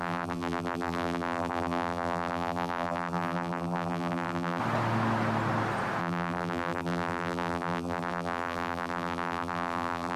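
Crane diesel engines running steadily under a lift, with a deeper engine hum that comes in for a few seconds around the middle.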